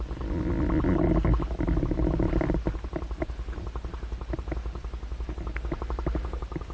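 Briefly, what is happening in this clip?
Muffled underwater sound from an action camera held below the surface.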